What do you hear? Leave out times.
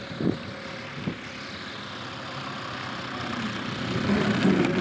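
Radio-controlled RV-4 model aeroplane's engine and propeller at low throttle as it lands on grass and rolls out.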